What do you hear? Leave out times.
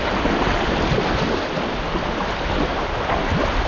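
Rushing white water of a river rapid close around a whitewater kayak, with paddle strokes splashing in the current.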